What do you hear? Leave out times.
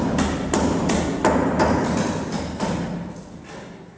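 A hammer striking a masonry wall.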